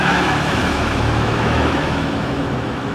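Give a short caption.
A vehicle passing by.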